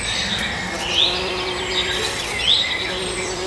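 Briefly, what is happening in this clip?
Dense outdoor chorus of birdsong: many birds giving short, quick chirps and trills over and over, over a steady background hiss.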